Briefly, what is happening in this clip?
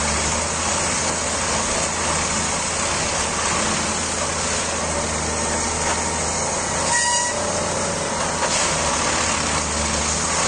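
Plasser & Theurer Unimat track tamping machine at work: steady engine and machinery noise.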